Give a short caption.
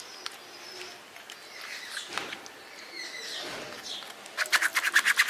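Metal ladle scraping and pressing stone apple (bael) pulp against a plastic mesh strainer.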